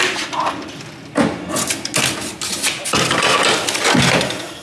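Handling noises: irregular rustling and small clicks and knocks of objects being picked up and put down.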